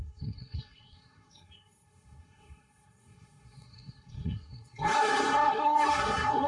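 A diesel locomotive's horn sounds one long blast, a chord of several notes, starting about four and a half seconds in as the train approaches. Before it, low gusts of wind thump on the microphone.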